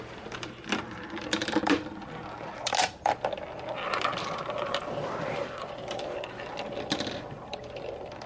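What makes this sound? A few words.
marble run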